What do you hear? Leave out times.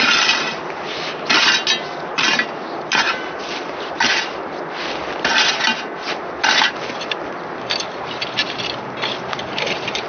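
A spade's metal blade striking and scraping through freshly dug, clumpy soil.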